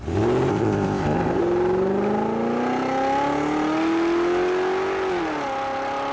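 A car engine revving hard, starting suddenly: its pitch climbs steadily for about five seconds, then drops and holds lower, over a steady rushing hiss.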